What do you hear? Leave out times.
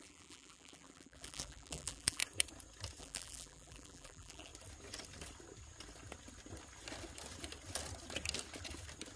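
Water trickling and pouring, faint and steady.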